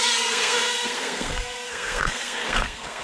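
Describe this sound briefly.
DJI Ryze Tello mini drone's propellers buzzing in a steady high whine just after a hand launch.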